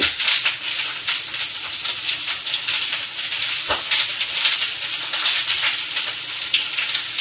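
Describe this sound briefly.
Tomatillos, serrano chilis, garlic and onion sizzling in a frying pan.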